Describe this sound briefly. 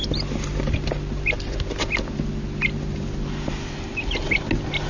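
Quail chicks peeping: many short, high chirps in quick scattered series, with a few sharp taps of pecking at the feed dishes, over a steady low hum.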